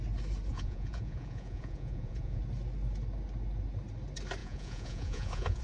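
Steady low hum of a parked car's engine idling, heard inside the cabin, with a few faint clicks and rustles.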